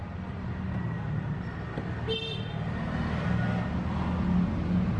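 Road traffic with engines running, growing louder toward the end, and a brief high horn toot a little over two seconds in.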